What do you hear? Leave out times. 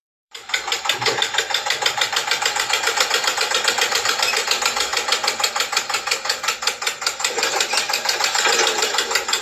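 Toy JCB backhoe loader's motor whirring as it tows a toy tractor and its loaded trolley.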